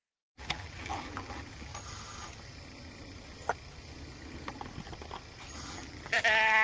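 Crickets chirping in a fast, even, high-pitched pulse, about four to five chirps a second, starting after a brief gap of dead silence. Near the end a louder, pitched call, slightly falling and lasting under a second, cuts across them.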